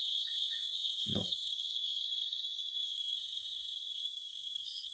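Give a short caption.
Steady shrill chorus of rainforest insects, with one high band over a lower buzzing band.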